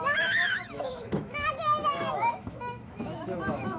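Young children's voices calling out and chattering as they play, with one sharp click or knock about one and a half seconds in.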